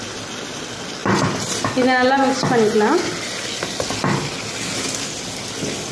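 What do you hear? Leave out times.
Marinated prawns frying in a pressure-cooker pot with tomatoes and onions, sizzling steadily.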